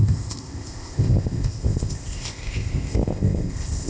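Skateboard wheels rolling over a concrete bowl: a steady low rumble that swells louder about one and a half seconds in and again after three seconds.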